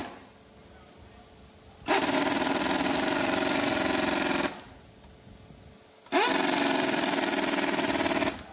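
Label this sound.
impact wrench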